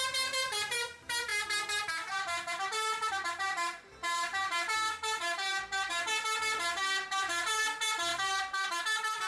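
Indonesian tour bus's multi-tone 'telolet' horn playing a tune of held notes that step up and down in pitch, with short breaks about a second in and again near four seconds.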